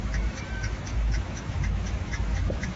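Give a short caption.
Vintage saw wall clock's movement ticking: faint, quick, even ticks.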